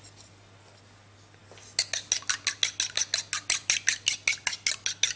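Two eggs being beaten by hand with a metal utensil in a small ceramic bowl: the utensil clicks quickly and evenly against the bowl at about five strokes a second, starting about one and a half seconds in.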